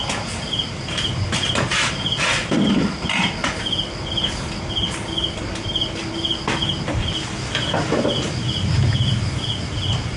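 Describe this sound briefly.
Insect chirping.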